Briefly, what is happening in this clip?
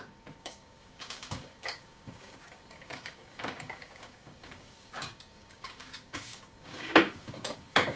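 A person handling small objects and moving about at a studio desk.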